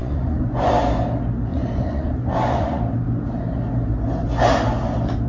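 A man breathing hard after a set of push-ups: three heavy breaths spaced a couple of seconds apart.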